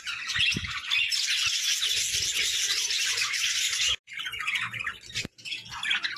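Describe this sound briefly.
A flock of budgerigars chattering and warbling without a break, a dense mix of chirps and squawks.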